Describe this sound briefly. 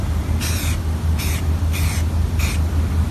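An aerosol spray-paint can hissing in several short bursts as paint is dusted onto a plastic goose decoy, over a steady low hum.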